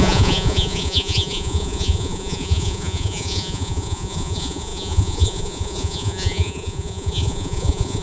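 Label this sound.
bird flock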